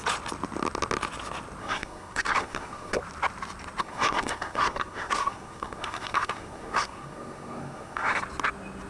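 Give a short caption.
Loud, clipped crackling with irregular pops: the overloaded microphone of a small FlyDV camera mounted on a T-REX 500 RC helicopter.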